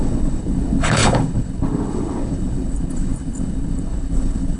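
A single sharp knock about a second in, then faint, short scratches of a paintbrush working the paint in a small watercolour half pan.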